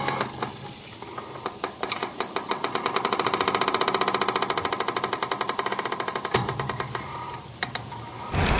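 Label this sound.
mechanical clicking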